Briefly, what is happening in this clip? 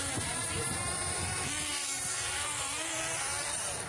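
Radio-controlled race cars running, their small motors buzzing with a pitch that rises and falls as they speed up and slow down, over a steady hiss.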